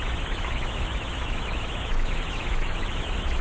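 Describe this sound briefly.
Sheets of paper rustling and being shuffled by hand, uneven and scratchy, over a low steady background hum.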